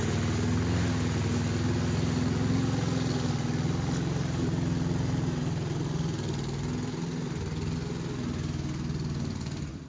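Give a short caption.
Petrol engine of an Aldi Ferrex 20-inch self-propelled lawn mower running at a steady speed.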